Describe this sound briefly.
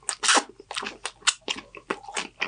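Close-miked chewing of a homemade Gordita Crunch taco: a rapid, irregular string of crisp crunches from the hard taco shell, with softer, wetter chewing in between.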